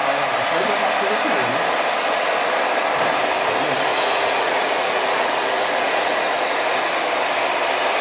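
Hydraulic pump of a radio-controlled model Liebherr 944 excavator running steadily as the boom lowers and the bucket digs into sand.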